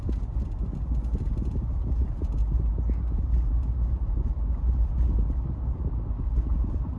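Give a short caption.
Car cabin noise while driving at low speed on a paved street: a steady low rumble of engine and tyres heard from inside the vehicle.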